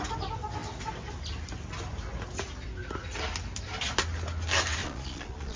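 Chickens clucking from a cage, with the rustle and crackle of a banana leaf being handled; the rustling is loudest about four seconds in.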